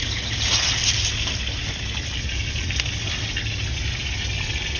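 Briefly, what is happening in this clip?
Outdoor garden ambience.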